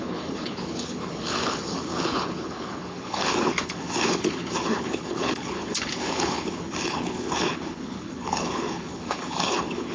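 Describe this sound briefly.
Close-up crunching and chewing of hard, crumbly white chunks, with repeated bites and crackles, over a low steady hum.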